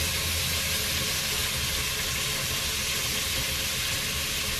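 Pieces of pork kidney sizzling in the hot bowl of a Moulinex Cookeo multicooker on its browning setting: a steady, even hiss.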